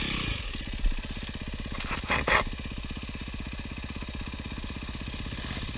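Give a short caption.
Yamaha dirt bike's engine running under the rider, the revs rising and falling over a rough dirt trail, with clatter from the bike over the bumps.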